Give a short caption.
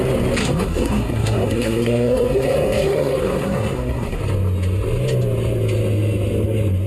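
Mitsubishi Lancer Evo IX rally car's turbocharged four-cylinder engine heard from inside the car.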